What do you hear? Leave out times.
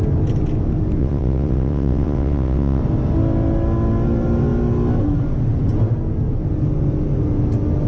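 Ferrari F12's naturally aspirated 6.3-litre V12, heard from inside the cabin while pulling uphill. Its note climbs again and again under acceleration and drops back with each upshift.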